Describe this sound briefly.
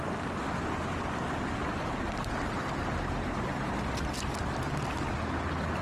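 Steady outdoor rushing of wind and moving water, with a low hum underneath. A few faint clicks come from handling as a hook is worked out of a rubber landing net.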